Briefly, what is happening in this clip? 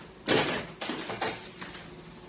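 A puppy's paws thumping and scrabbling on a treadmill belt and deck: scattered knocks and short clatters.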